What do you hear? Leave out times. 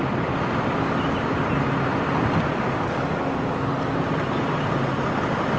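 Steady outdoor background noise with a low engine-like hum that comes and goes.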